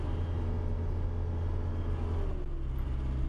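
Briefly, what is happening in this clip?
Case 580 Super K backhoe's four-cylinder diesel engine running under load, heard from inside the cab. Its pitch rises and falls several times as the loader works the snow, with a few sharp knocks along the way.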